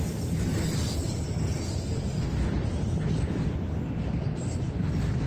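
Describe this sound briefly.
Autorack freight cars rolling past, a loud steady rumble of steel wheels on rail.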